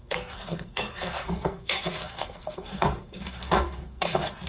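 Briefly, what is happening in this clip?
A spoon stirring and tossing chopped seasoned vegetables (potatoes, zucchini, tomatoes, onion) in an enamelled cast-iron Dutch oven.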